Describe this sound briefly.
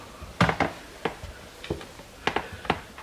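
Scattered light taps and knocks, more than a dozen at uneven intervals.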